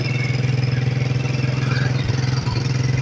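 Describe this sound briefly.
Motorcycle engine running steadily while the bike is under way, heard from the seat.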